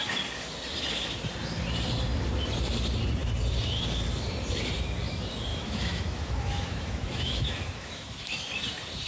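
Short high chirping calls repeat about once a second over a low rumble, the rumble strongest in the middle of the clip. The sound cuts off just before the end.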